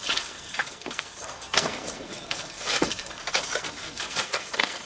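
Irregular sharp crashes and clatters of hard material being knocked down or dropped, the loudest about three seconds in.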